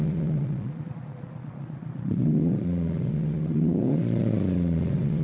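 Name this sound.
car exhaust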